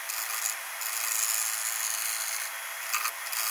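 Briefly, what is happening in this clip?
Bowl gouge taking a shearing cut across spalted beech blanks spinning on a wood lathe: a steady hissing scrape of steel cutting wood.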